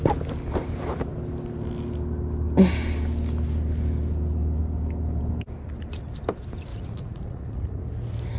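Electric trolling motor humming steadily, with a sudden drop in level about two thirds of the way through. Scattered clicks and rustles of the fish and line being handled, with a louder cluster of clicks near the end.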